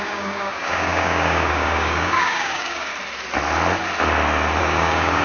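Blue Belarus tractor's diesel engine revving hard twice while the tractor stands hooked to the pulling sled and blows black smoke. Each burst ends in a falling whine as the revs drop.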